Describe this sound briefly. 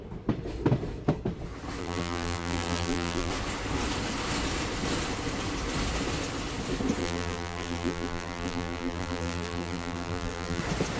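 Passenger coach of a diesel-hauled train rolling out of a station, its wheels clicking irregularly over the rail joints above a low running rumble.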